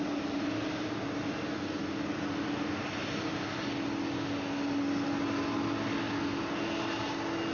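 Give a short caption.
Jet airliner engines running, a steady loud drone with a constant low hum over broad rushing noise.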